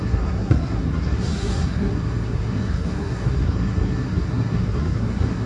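Steady low rumble of a bus engine idling, heard from inside the standing bus, with a single click about half a second in and a brief high-pitched sound about one and a half seconds in.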